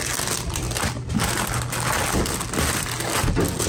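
Crinkling and rustling handling noise, irregular, with scattered light clicks.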